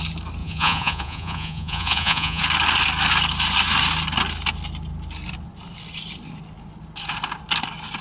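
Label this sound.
paper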